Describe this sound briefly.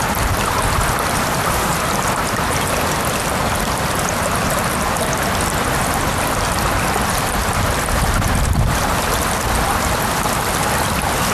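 Small spring-fed brook trickling over stones in a narrow channel, a steady hiss of water.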